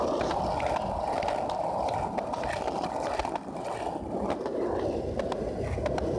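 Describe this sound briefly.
Skateboard wheels rolling steadily over a concrete sidewalk, a continuous rumble with frequent short clacks as the wheels cross the joints between the slabs.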